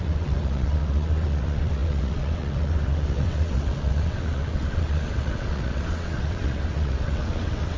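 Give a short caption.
Low, steady drone of a boat's inboard engine running at slow harbour speed, with light water and wind noise.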